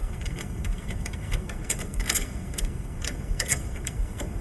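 Light, irregular clicks and ticks as the screwed-in lens holder of a laser cutter's head is unscrewed and handled by hand, small metal parts knocking against each other.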